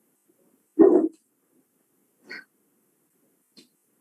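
A dog barks once, loud and short, about a second in, followed by a fainter, higher-pitched sound about a second and a half later.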